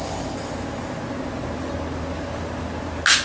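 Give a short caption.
A sword blade chopping through an apple lying on a person's chest.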